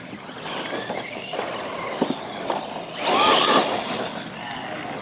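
Radio-controlled monster trucks racing on dirt: their motors whine up and down in pitch over the scrabble of tyres on loose dirt, loudest about three and a half seconds in.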